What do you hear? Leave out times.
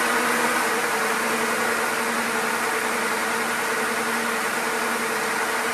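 Turbocharged Land Rover Discovery 2 on a rolling-road dyno, running at a constant speed: a steady drone with several held tones and no revving.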